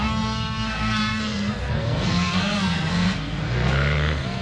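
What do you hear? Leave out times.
Dirt bike engines revving up and down as riders go round a motocross track. Several bikes are heard at once, their pitch rising and falling with each throttle and gear change.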